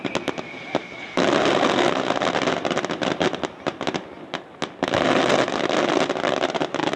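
Aerial firework shells going off: a string of sharp bangs, with a whistle gliding slowly down that stops about one and a half seconds in, followed by dense crackling from crackling stars that dips briefly around four and a half seconds in and comes back.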